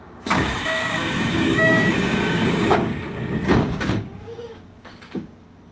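Commuter train's passenger doors closing: a burst of air hiss from the door mechanism starts about half a second in, with two short chime beeps, then a few knocks as the doors shut.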